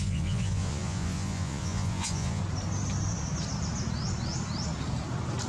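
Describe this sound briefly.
Outdoor ambience.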